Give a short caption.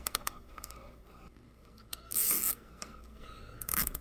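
Hand-work noises in an engine bay: scattered clicks, scrapes and rustles of gloved hands on hoses and filters, with a few short raspy zips as nylon zip ties are ratcheted tight.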